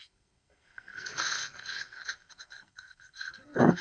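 Irregular crackling and crunching noise close to a participant's open microphone over the video call, starting about a second in, with a louder burst near the end.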